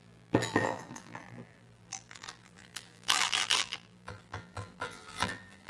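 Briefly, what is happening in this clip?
Cordless drill driving a bi-metal hole saw into a stainless steel plate. It starts with a few knocks and short bursts.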